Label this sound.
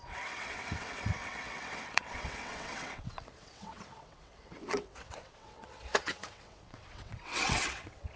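RC car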